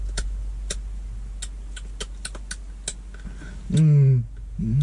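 Scattered sharp clicks and a brief voiced sound about four seconds in from a deaf person signing, over a steady low hum.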